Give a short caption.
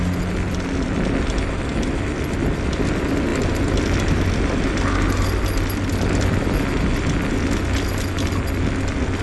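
Scooter riding along city streets: a steady rushing noise of wheels on pavement and air going past, with scattered small clicks and rattles.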